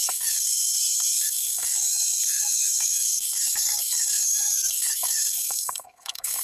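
Angle grinder cutting through a flat steel bar: a high whine whose pitch sags and recovers again and again as the disc bites into the metal. The sound breaks off briefly about five and a half seconds in, then resumes.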